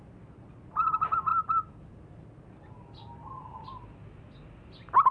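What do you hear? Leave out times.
Zebra dove (perkutut) calling.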